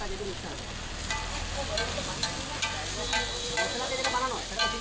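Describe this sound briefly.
Chicken and sliced onions sizzling on a large flat griddle (tawa).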